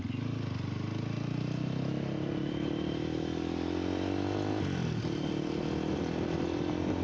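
KPR 200 motorcycle's engine pulling away as it is ridden. The revs rise steadily, drop at a gear change about four and a half seconds in, then climb again.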